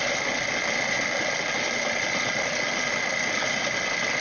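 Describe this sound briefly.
Milling machine running an end mill that cuts a flat spot into an AR-15 lower receiver: a steady, loud machining noise with a constant high whine.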